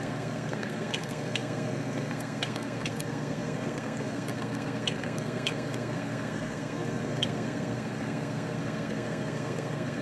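Steady background hum and hiss, with about ten short, sharp clicks scattered through the first seven or so seconds: remote-control buttons being pressed to move through on-screen menus.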